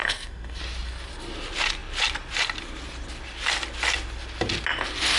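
Crisp fried raw-banana chips crackling and rustling on a paper towel as hands toss them to mix in salt, in a run of short irregular bursts, the longest near the end.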